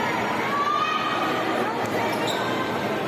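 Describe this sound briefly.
Crowd chatter and shouts filling a gymnasium during a basketball game, with a basketball bouncing on the court.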